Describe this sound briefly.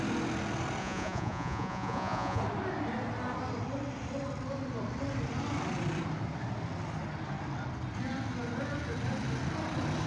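Many demolition derby cars running and revving at once in the arena, with voices from the grandstand crowd mixed in throughout.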